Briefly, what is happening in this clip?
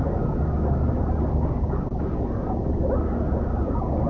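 Heavily muffled 'underwater' audio effect: a dense, steady low rumble in which the boy's shouting and keyboard banging are smothered, with only faint traces of his voice coming through.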